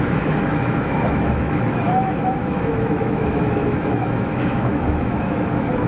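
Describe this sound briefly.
Nagoya Meijo Line subway train (2000 series) pulling out of the station: steady running noise of the motors and wheels on the rails, heard from the driver's cab, with a few faint short whines.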